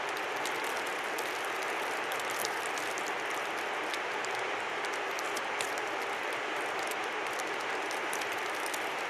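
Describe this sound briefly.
Steady rushing of a river, an even wash of flowing water with scattered faint high ticks.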